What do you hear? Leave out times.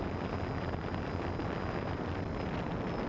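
DJI hexacopter's electric motors and propellers running in flight, heard from the GoPro mounted on it.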